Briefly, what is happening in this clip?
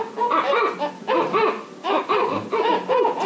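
Young children laughing: a continuous run of short, high-pitched laughs.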